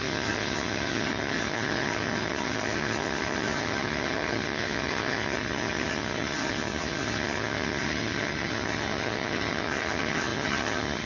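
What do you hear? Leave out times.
Sandblast cabinet gun blasting abrasive with compressed air onto a steel C-clamp: a steady, unbroken hiss.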